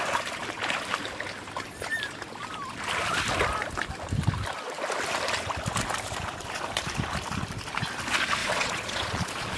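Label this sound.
wading water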